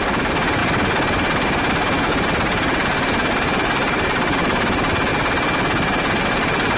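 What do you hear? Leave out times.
Helicopter in flight: a steady, dense rotor chop with a thin high whistle running through it.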